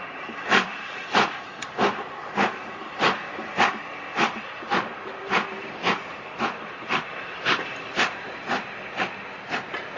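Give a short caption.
Steam locomotive getting a passenger train under way.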